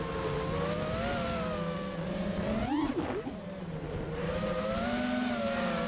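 FPV freestyle quadcopter's brushless motors whining, heard from the onboard camera over a wash of wind noise. The whine holds fairly steady, then rises and falls sharply in pitch twice, about two and a half seconds in and near the end, as the throttle is pushed.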